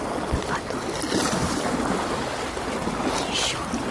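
Sea waves washing steadily at the shore, with a single sharp knock about one and a half seconds in.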